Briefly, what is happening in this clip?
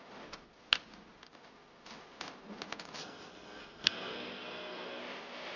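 Hands changing the disc on an angle grinder: a series of sharp clicks and knocks as the flap disc is taken off the spindle and a hook-and-loop sanding disc is fitted.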